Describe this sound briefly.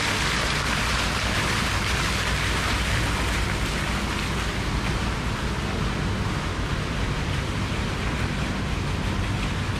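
Fountain jet splashing into a pool.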